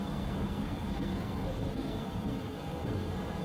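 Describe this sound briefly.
Steady running noise heard inside a moving 24 series sleeper coach: a low rumble of the wheels on the rails, with a faint steady hum over it.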